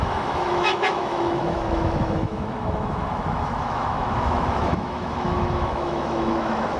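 Highway traffic going by, with a steady rush of tyres and engines. Twice a tonal whine from a passing vehicle sinks slightly in pitch as it goes past.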